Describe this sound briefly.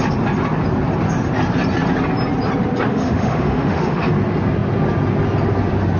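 Small crawler bulldozer's diesel engine running steadily under load, with frequent clanking from its steel tracks and knocks of rock as it pushes rocky soil with the blade.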